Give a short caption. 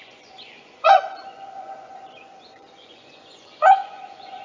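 Whooper swans calling.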